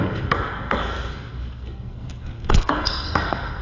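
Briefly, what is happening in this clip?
Table tennis rally: the ball clicking off the rackets, one faced with Nittaku Genextion rubber, and bouncing on the table in a quick, uneven rhythm, with a few sharper, louder strokes standing out. Brief high squeaks come in now and then between the hits.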